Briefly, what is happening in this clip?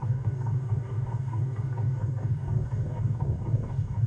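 The model boat's drive motor runs with a steady low drone.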